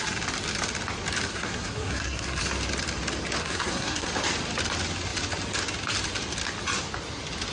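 Supermarket background sound: a steady low hum under a general haze of noise, with scattered small clicks and knocks.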